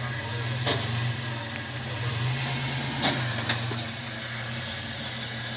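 Toyota 4Runner's engine running steadily at low revs as it crawls over large rocks, with two sharp knocks about one second and about two and a half seconds in.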